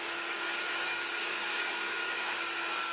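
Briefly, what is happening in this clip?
Bosch hobby drill press running steadily at high speed, drilling a tapping hole for an M3 thread into an aluminium part.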